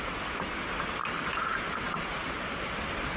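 A few light metallic clicks, about a half to two seconds in, as a Chevy 350 Vortec distributor is worked down into the block until its gear meshes with the oil pump drive and it seats flush. Under them is a steady hiss of rain on a tin roof.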